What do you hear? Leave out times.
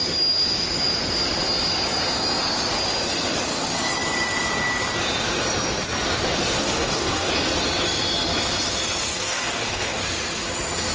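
Double-stack intermodal container train rolling through a curve, its steel wheels squealing against the rails: several high, thin squeal tones come and go over the steady rumble and clatter of the passing cars.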